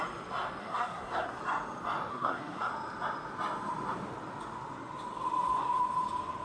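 O gauge model tank locomotive running slowly along the layout: a steady whine with an even beat of nearly three pulses a second, which fades out about halfway through. The whine then steadies and swells briefly about five and a half seconds in.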